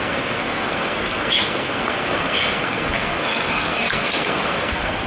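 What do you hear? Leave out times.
Oil sizzling steadily in a large pan as potato-semolina fingers deep-fry.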